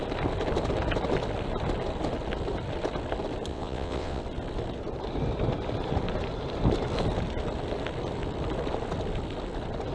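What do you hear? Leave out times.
Wind buffeting the microphone of a moving electric bicycle: a steady, gusty low noise.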